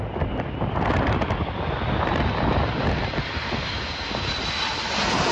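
Four-engined Airbus A380 on low final approach passing overhead, its jet engines running with a faint rising whine over a heavy rumble of storm wind buffeting the microphone. Near the end the engine sound swells as power is applied.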